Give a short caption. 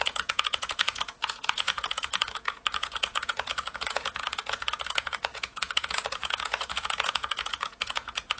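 Continuous fast typing on a Logitech K835 TKL mechanical keyboard with TTC Red linear switches and ABS keycaps: a dense run of clacky keystrokes, broken by a few brief pauses. There is hardly any spring ping or hollow case ring, but the keystrokes are somewhat noisy for a linear switch.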